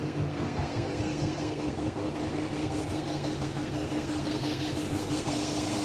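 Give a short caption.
Diesel farm tractor engine pulling a sled at full load, a loud steady drone.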